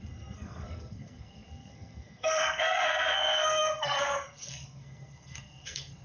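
A rooster crowing once, about two and a half seconds in. It is a loud, pitched call that lasts nearly two seconds.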